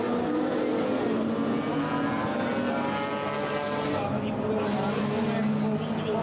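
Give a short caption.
Race car engines as cars pass one after another at speed, their engine notes rising and falling as each one goes by.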